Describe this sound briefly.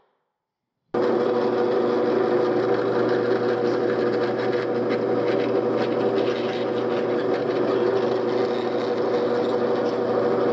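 Drill press running and boring holes through 7/8-inch Baltic birch plywood with a hole saw: a steady motor tone under the noise of the cutter chewing wood.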